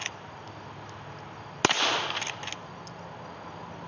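A .22 LR lever-action Heritage Settler Mare's Leg fired once about one and a half seconds in, a sharp crack with a short echo. Light metallic clicks between the shots are the lever being worked to chamber the next round.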